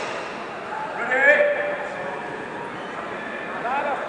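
Indistinct voices of people talking in a large, echoing sports hall, a steady murmur of chatter with one voice standing out briefly about a second in.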